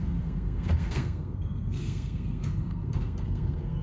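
Sliding doors of an Alstom NS-93 metro car closing, meeting with a knock about a second in, followed by short hisses and a few clicks over the train's steady low hum.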